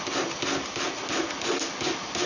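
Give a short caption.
Fingertip rubbing dried masking fluid off watercolour paper, faint quick repeated rubbing strokes as the rubbery film peels away.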